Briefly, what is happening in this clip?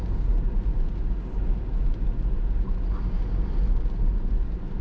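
Steady low road rumble and tyre noise heard inside the cabin of a Tesla Model S Plaid driving on a wet road in the rain.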